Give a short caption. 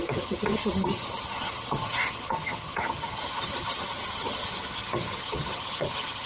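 Chicken and masala sizzling in a metal wok-style pan while a spatula stirs and scrapes through it.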